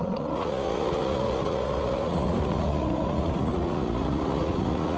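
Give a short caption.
Formula offroad racing cars' engines revving hard on a dirt drag run, the pitch climbing and dropping again and again.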